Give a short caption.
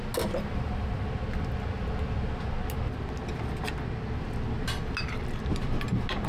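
Metal ladle clinking against stainless steel saucepans and small serving bowls as curry and dal are ladled out: a dozen or so scattered clinks, over a steady low hum.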